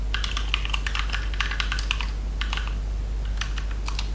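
Typing on a computer keyboard: faint, quick, irregular key clicks in short runs with brief pauses between them.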